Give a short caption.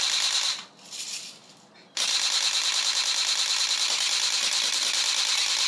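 Well D93 Uzi electric airsoft gun (AEG) firing on full auto: its motor and gearbox cycle at a fast rate of fire. There are two long bursts.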